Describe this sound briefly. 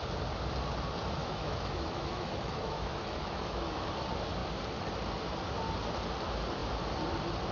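Rain falling steadily in a thunderstorm, a dense even hiss that does not let up.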